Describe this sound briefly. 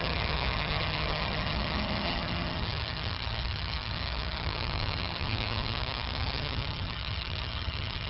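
Road traffic at an intersection: vehicle engines running and idling.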